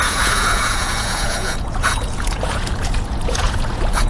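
Water slapping and trickling against a kayak hull, with wind rumbling on the microphone. For the first couple of seconds a fishing reel's drag buzzes steadily as a hooked fish takes line, then stops.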